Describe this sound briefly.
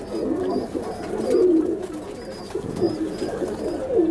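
Domestic pigeons cooing, several overlapping.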